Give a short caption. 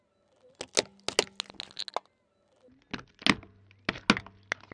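Car tyre rolling over and crushing small liquid-filled bottles and jars on asphalt: about seven bursts of sharp cracking and crunching, each a quick run of snaps, separated by short silences.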